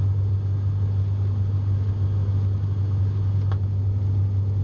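ATR 42-600 turboprop's engine and propeller heard from the cabin beside the propeller in flight: a loud, steady drone dominated by one low hum.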